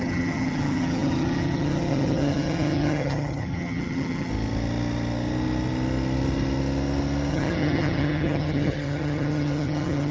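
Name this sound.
motorcycle engine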